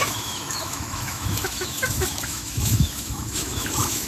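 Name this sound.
puppy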